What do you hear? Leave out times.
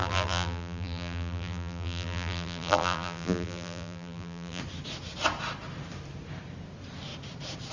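Kitchen knife slicing through a tomato.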